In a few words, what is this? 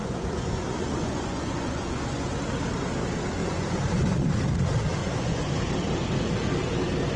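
fire engine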